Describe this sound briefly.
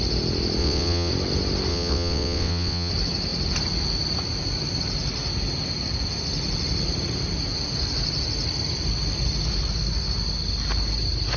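Steady high-pitched insect chorus with a low rumble underneath.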